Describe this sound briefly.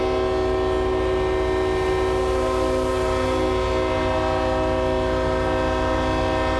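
Leslie RS-5T five-chime air horn sounding a chord of several steady tones in two long blasts.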